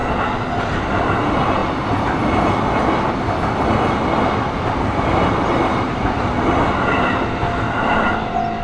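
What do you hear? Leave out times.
E233 series electric commuter train passing over a level crossing.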